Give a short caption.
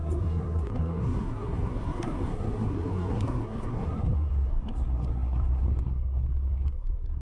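A car's engine and road noise heard from inside the cabin while driving, a steady low rumble.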